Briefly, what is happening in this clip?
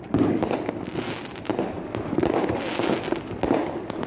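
Fireworks going off: a string of sharp bangs and pops.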